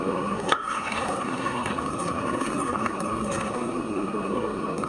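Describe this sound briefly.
Hot water poured from a saucepan into glass measuring cups, over a steady hiss.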